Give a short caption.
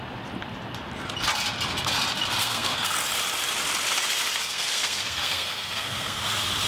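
Outdoor parking-lot ambience: steady, traffic-like noise with scattered clicks and knocks.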